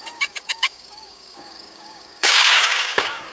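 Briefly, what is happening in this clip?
A few faint clicks.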